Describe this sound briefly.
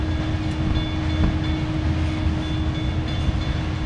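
Coal hopper cars of a BNSF freight train rolling past, a continuous rumble of steel wheels on rail.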